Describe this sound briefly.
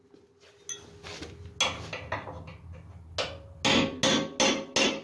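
Hammer blows on a chisel driven against the steel shell of a worn upper trailing arm bushing in a rear axle's ear, caving the shell in to get the old bushing out.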